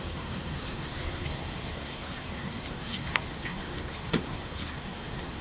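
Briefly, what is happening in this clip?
Water pouring steadily from a raised, planted bog-filter box over a spillway into a formal garden pond, with a few short sharp clicks scattered through.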